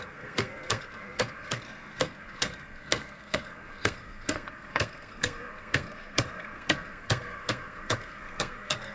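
3D-printed plastic triple-axis tourbillon model's escapement ticking steadily, about two to three ticks a second, as the kit's motor keeps the mechanism running.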